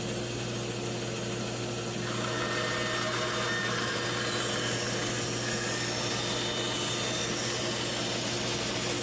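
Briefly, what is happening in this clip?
Band saw running with a steady motor hum while its narrow blade rip-cuts a solid wood blank.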